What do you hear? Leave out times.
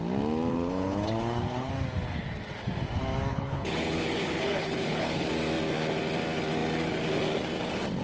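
Small single-cylinder go-kart engine revving as the kart drives around: its pitch falls and climbs back up again and again.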